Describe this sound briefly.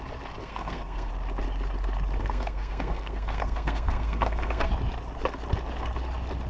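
Mountain bike rattling over a rough dirt road, with scattered clicks and knocks from the bike and tyres on loose ground. A steady low rumble of wind buffets the chest-mounted action camera's microphone.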